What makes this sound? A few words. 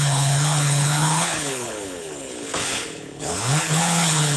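chainsaw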